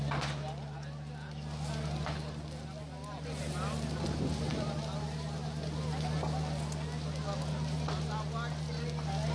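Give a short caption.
A steady engine drone running without change, with a crowd talking and calling over it.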